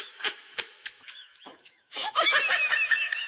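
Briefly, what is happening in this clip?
Several runs of loud laughter, each a quick string of ha-ha pulses that fades out, broken off sharply between runs.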